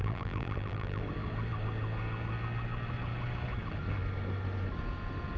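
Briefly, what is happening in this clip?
Emergency-vehicle siren alternating between a high and a low note, switching for stretches to a fast pulsing warble, over an engine revving up through the gears and steady road noise.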